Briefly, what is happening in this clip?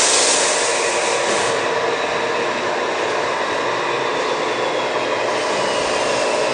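Radio-controlled Liebherr 944 model excavator's hydraulic pump running with a steady whine, with long stretches of hissing and the gritty scrape of sand as the bucket digs and swings.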